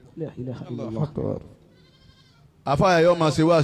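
A man's voice chanting religious verses over a microphone, its pitch wavering in quick vibrato. A quieter stretch of voice comes first, then the chanting returns loudly about three seconds in.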